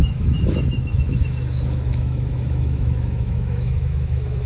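A brief knock of wood at the hive entrance as the entrance piece is handled, then a steady low rumble.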